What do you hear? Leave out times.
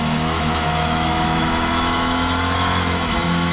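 Onboard sound of a motorcycle engine running hard at track pace, its pitch rising and falling as the rider accelerates and shifts.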